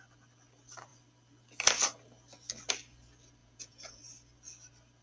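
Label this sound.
crayon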